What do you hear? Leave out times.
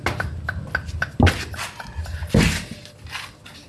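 A large aluminium cooking pot being carried and handled.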